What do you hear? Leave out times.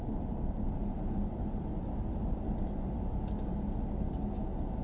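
Steady low rumble of a car's engine and tyres on the road, heard from inside the cabin while driving.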